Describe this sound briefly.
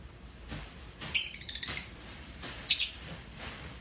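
Lovebirds chirping while mating.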